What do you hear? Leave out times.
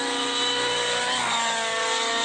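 Nitro RC helicopter (Next-D Rave ENV 90) in aerobatic flight: its glow engine and rotor blades make a loud, high buzzing whine whose pitch keeps rising and falling.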